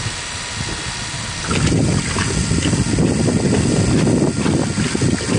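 Electric motor driving a hydraulic pump that is pumping water, running steadily with a thin whine. About one and a half seconds in, the pump's outflow from a garden hose pours and splashes into a part-filled 5-gallon plastic bucket, louder and rougher.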